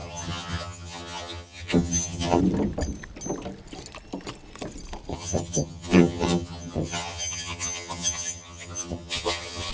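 Metal treble hooks and split rings of a topwater lure jingling and clicking as the lure is handled and freed from a small fish, with irregular knocks and rustles of gear in the boat.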